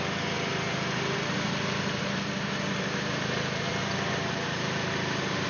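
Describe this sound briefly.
Front-deck ride-on lawn mower running steadily as it mows grass, its engine holding one even pitch throughout.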